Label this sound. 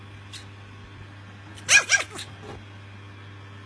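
dog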